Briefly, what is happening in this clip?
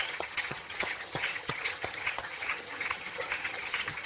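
Audience applauding.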